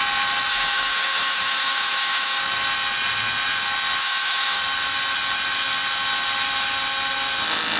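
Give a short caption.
AC TIG welding arc on aluminium from an Everlast inverter welder.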